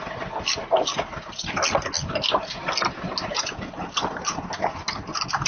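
Flange bolts being tightened through cup washers into the aluminum skid plate's nut inserts: a run of irregular metallic clicks and rattles, a few a second, as the tool works round the bolts.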